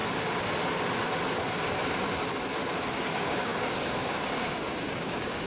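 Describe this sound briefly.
Passenger train running along the track, heard from an open carriage window: a steady rush and rumble of the wheels on the rails.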